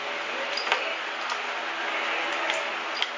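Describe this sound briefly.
Small scattered clicks and rattles of plastic wiring connectors and bulb sockets being handled inside a scooter's plastic tail cowl, over a steady background hum.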